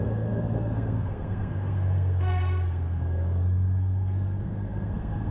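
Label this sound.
railbus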